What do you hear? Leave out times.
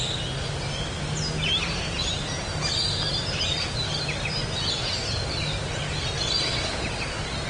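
Outdoor ambience of birds chirping and calling, with many short high calls overlapping throughout and a steady low hum beneath.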